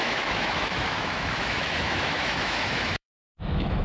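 Steady wash of small bay waves, an even hiss with no distinct breaks. It cuts off suddenly about three seconds in. After a brief gap a low wind rumble on the microphone begins.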